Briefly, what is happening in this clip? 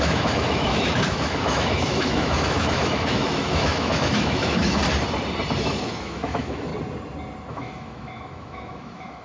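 JR Freight EH500 electric locomotive and its long rake of container wagons rolling past at a level crossing while accelerating, the wheels clattering steadily over the rail joints.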